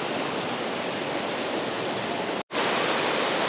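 A river rushing steadily. The sound drops out for an instant about two and a half seconds in, then resumes.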